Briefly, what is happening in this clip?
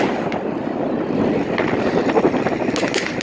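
Bicycle rolling along a paved street: a steady rolling rumble from the tyres, with scattered sharp clicks and rattles.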